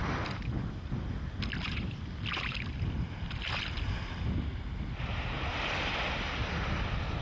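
Wind rumbling on the microphone over surf washing on the shore, with a few short clicks about one and a half to three and a half seconds in.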